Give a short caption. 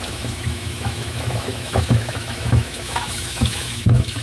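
Kitchen tap running into a stainless-steel sink, splashing over meat being rinsed and rubbed by hand in a metal pot, with a few sharp knocks.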